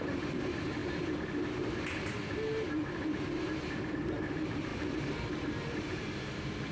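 MakerBot FDM 3D printer printing: its stepper motors whir in shifting tones as the extruder head travels back and forth, over a steady hiss. Two short clicks come about two seconds in.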